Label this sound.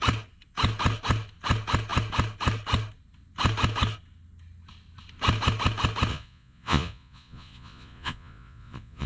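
airsoft gun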